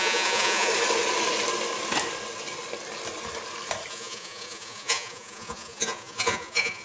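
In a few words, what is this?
sizzling food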